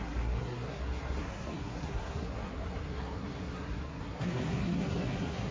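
City street noise with traffic running by. About four seconds in, a low steady engine hum comes in.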